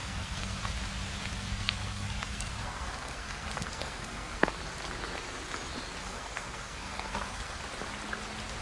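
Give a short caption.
Steady pattering hiss like rain falling on leaves and surfaces, with scattered single drips or ticks.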